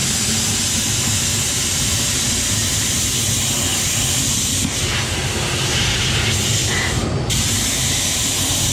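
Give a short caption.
Handheld plasma cutter hissing steadily as it cuts a round hole free-hand through steel plate, with a steady low hum underneath.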